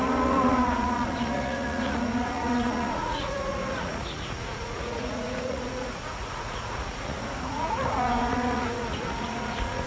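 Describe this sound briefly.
Cattle lowing.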